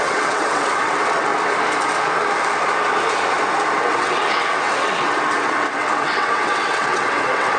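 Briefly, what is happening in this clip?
Steady mechanical whirring and rumbling of radio-controlled scale model trucks driving.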